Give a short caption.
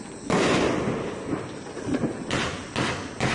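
Flaming Dragon 500 g fireworks cake firing shot after shot.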